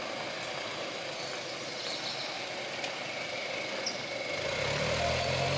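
Steady outdoor hiss with the low engine hum of a Jeep Wrangler JL Rubicon creeping along a muddy forest track. The hum becomes more distinct about four and a half seconds in.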